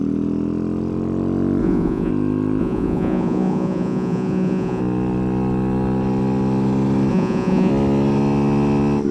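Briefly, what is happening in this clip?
Kawasaki Z125 Pro's 125 cc single-cylinder four-stroke engine pulling under way.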